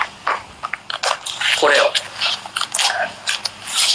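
Crinkling and crackling of packaging being handled: a quick, irregular run of small crackles and clicks.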